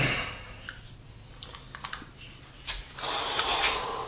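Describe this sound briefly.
Hand-tool work on a cast-iron lathe carriage.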